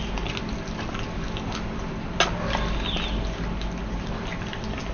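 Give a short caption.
Wet sucking and smacking mouth sounds, many small clicks, as the fibrous orange pulp of a ripe palmyra palm (tala) fruit is sucked and chewed.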